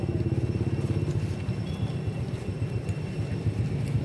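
A small engine running at idle, a quick, even low pulsing that eases a little after the first second.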